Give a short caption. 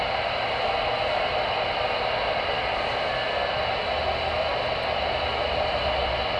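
Steady static hiss from a Voyage CB transceiver's speaker on channel 22 AM, with no voices coming through.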